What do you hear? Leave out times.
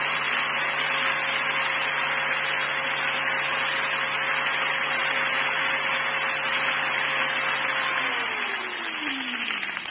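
Angle grinder motor.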